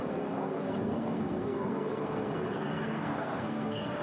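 Motorcycle engines running steadily while riding, several engine pitches at once over road and wind noise.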